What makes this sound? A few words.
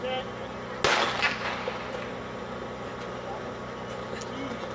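start signal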